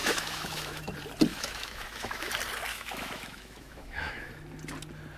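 Water lapping against the hull of a small fishing skiff, with a few light knocks on the boat and a low steady hum that runs for about a second and a half, stops, then returns for about two seconds near the end.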